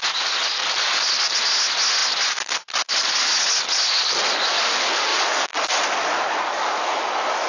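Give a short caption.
Loud, steady rushing of wind and road noise from a motorcycle riding at speed, picked up by a rider-mounted camera's microphone.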